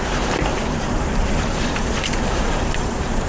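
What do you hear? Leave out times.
Bicycle tyres rolling over leaf litter and twigs on a rough dirt path.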